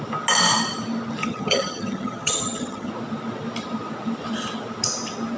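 Metal fork and spoon clinking against dishes while eating: one loud, ringing clink about half a second in, then a few lighter clinks.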